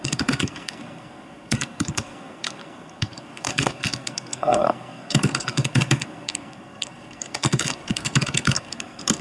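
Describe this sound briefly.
Typing on a computer keyboard: quick runs of key clicks in bursts, with short pauses between them.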